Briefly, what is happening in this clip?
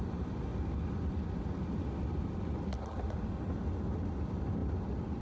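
A BMW car driving, heard from inside the cabin.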